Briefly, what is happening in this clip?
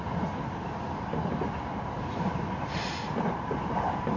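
Electric commuter train running at speed, heard from inside the front car: a steady rumble of wheels on rail with occasional sharp clicks.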